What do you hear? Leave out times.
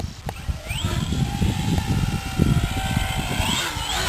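The electric motor and propeller of a balsa 3D aerobatic model airplane in flight, whining as the throttle changes.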